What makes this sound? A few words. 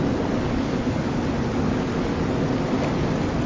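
motorboat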